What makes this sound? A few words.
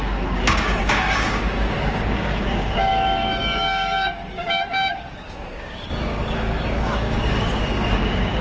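vehicle horn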